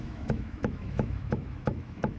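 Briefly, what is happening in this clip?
Cleaver chopping grilled meat on a chopping block.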